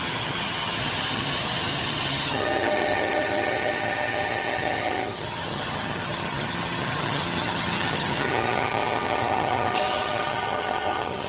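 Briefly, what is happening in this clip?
Diesel freight locomotive's horn sounding the grade-crossing signal, long, long, short, long, over the rumble of the passing locomotives' engines. After the horn, the tank cars roll by with a steady clickety-clack of wheels over rail joints.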